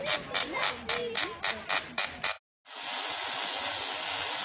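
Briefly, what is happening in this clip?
Spark-gap Tesla coil discharging.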